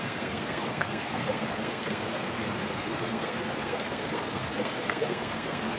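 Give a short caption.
Steady rush of water from a small waterfall and a pipe spout pouring onto rocks in a stream.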